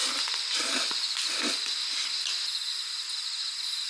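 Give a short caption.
Crickets chirping in a steady, pulsing high trill, with occasional sharp clicks and crackles over it.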